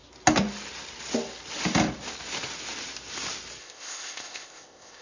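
Stainless steel colander set down in a stainless steel sink, clanking three times with a short metallic ring, followed by plastic bags rustling as they are handled.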